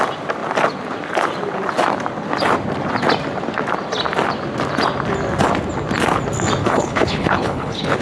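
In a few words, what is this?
footsteps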